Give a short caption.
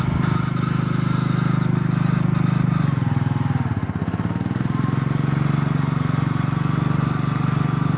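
Small engine of a mini loader running, its note dropping and changing a few times as the machine works.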